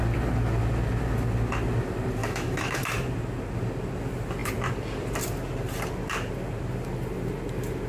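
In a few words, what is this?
puppy playing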